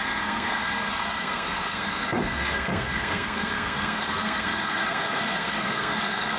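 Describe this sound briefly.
An LMS Black Five steam locomotive hissing steam steadily.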